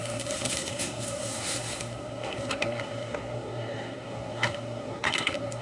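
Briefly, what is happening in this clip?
A plastic DVD case being unwrapped: its shrink-wrap is slit, crinkled and pulled off, with scattered sharp clicks and taps of the hard plastic case.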